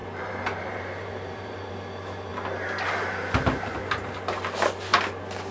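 Paper and fabric handled on a wool pressing mat while a steam iron is lifted and set aside: a soft thump a little past halfway, then a run of short rustles and small knocks as the paper guide is slid out.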